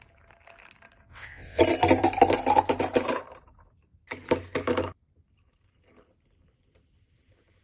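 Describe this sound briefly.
Ice and liquid clinking and rattling in a glass mason jar in several separate bursts.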